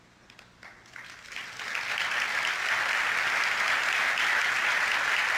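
Audience applause: after a second of near silence, scattered claps begin and quickly swell into full, steady applause by about one and a half seconds in.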